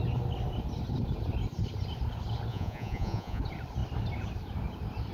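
Many birds chirping and calling in quick, scattered notes, over a low, gusty rumble of wind on the microphone.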